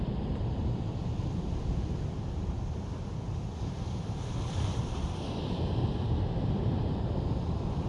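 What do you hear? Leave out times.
Sea waves breaking and washing over coastal rocks, with wind rumbling on the microphone.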